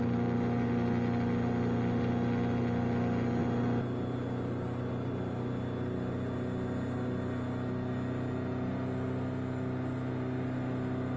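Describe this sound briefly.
ASG 32 Mi self-launching glider's two-stroke engine and pylon-mounted propeller, heard from the cockpit.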